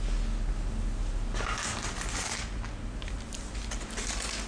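Soft crinkling and rustling of product packaging handled close to the microphone, in a cluster of short bursts about two seconds in and a few fainter ones near the end.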